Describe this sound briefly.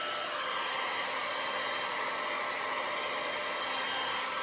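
An 1800-watt handheld heat gun blows a steady rush of hot air over freshly poured epoxy resin to pop its tiny surface bubbles.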